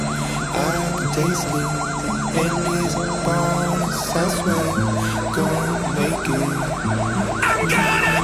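Fire truck sirens at an emergency scene. One siren is on a fast yelp, sweeping up and down in pitch many times a second, while a second siren's wail winds slowly down in pitch. Near the end a steadier, higher siren or horn tone cuts in.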